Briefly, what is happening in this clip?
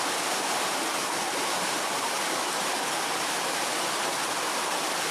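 Shallow stream water running and splashing over stones and around bare feet, a steady rush heard close to the surface.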